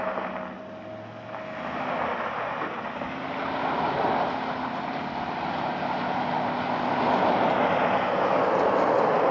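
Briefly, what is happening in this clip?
Service truck's engine labouring hard under load while towing a heavy semi on a tow line, its rear tyres spinning and throwing gravel.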